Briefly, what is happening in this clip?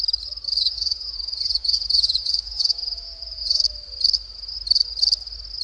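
Crickets chirping as night ambience.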